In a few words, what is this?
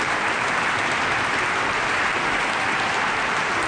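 audience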